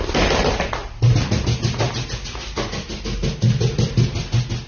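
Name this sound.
tapping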